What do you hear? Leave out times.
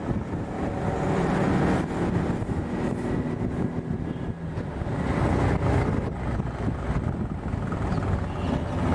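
Road traffic noise: vehicle engines running close by.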